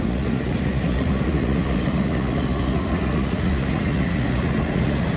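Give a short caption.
Florida East Coast Railway freight train rolling past close by at speed: a steady, loud rumble of steel wheels on the rails as autoracks, covered hoppers and tank cars go by.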